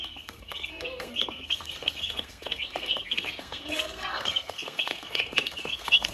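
A flock of day-old broiler (meat) chicks peeping nonstop, a dense chorus of short, high, overlapping chirps.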